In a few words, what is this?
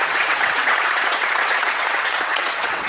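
audience applause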